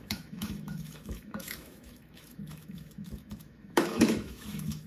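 Gloved hands mixing seasoned ground pork in a glass bowl: a run of wet squelches and soft clicks, with a louder hit about four seconds in.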